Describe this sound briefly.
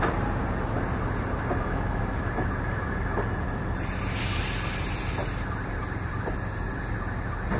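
DR1A diesel multiple unit's carriages rolling past on the rails: a steady rumble of wheels with scattered clicks over the rail joints.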